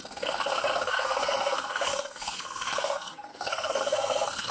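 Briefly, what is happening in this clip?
Scroll saw running, its fine reciprocating blade cutting thin plywood in fretwork with a steady rasping buzz. The sawing sound dips briefly now and then.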